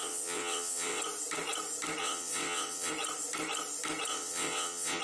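Homemade single-cylinder compressed-air engine running steadily on shop air, beating about twice a second with each stroke's air exhaust and valve action, over a steady tone.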